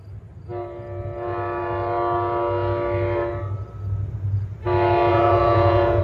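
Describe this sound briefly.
An NJ Transit GP40PH-2 diesel locomotive sounds its air horn in five long blasts, each louder than the last, as it approaches.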